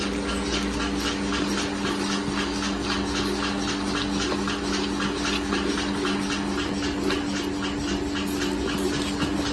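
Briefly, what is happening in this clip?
Calf sucking and slurping milk from the rubber teat of a hand-held feeding bottle, over the steady hum of a milking machine running.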